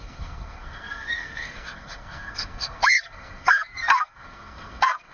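Australian Shepherd giving about four short, high yelping barks in the second half, eager and impatient to make its jump.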